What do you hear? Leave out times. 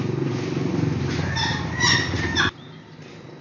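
Domestic roosters crowing.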